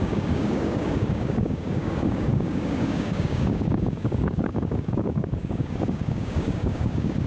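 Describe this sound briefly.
Sea surf breaking on a rocky shore: a continuous wash of waves that swells and eases as each breaker comes in, with wind buffeting the microphone.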